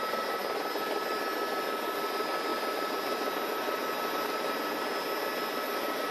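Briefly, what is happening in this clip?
Helicopter engine and rotor noise heard inside the cabin.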